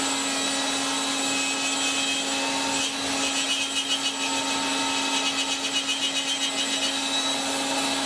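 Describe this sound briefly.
SawStop table saw running steadily, a constant motor hum with an even whir over it.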